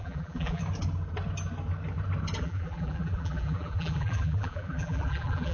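Multicab's engine running with a steady low rumble, with scattered clicks and rattles from the vehicle's body during the ride.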